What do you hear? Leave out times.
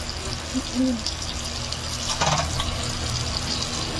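Chicken fingers deep-frying in hot oil: a steady sizzle.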